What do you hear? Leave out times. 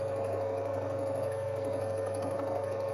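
Soviet 1D601 benchtop metal lathe running, its motor and spindle giving a steady whine over a low hum, while the cutter takes a light pass along a spinning metal tube.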